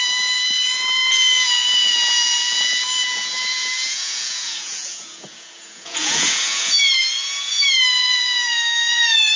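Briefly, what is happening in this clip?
Power tool working wood: a high motor whine that wavers in pitch as it is loaded.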